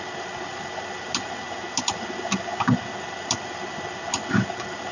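Computer mouse clicking: about eight short sharp clicks spread over a few seconds, with a quick double click about two seconds in.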